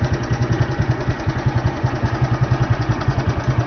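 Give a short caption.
A vehicle engine idling with a fast, even pulse.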